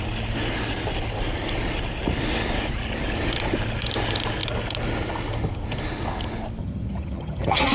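Spinning reel being cranked to retrieve a lure, a steady low hum, with a few sharp clicks in the middle. Near the end comes a short loud swish and rush as the rod is swung out on a cast.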